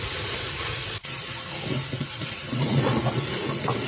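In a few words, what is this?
water tap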